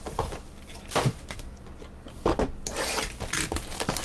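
Trading-card boxes and their clear plastic wrapping being handled: a few sharp taps and knocks of cardboard, with plastic crinkling and tearing in the second half.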